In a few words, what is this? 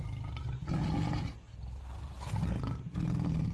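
tiger roar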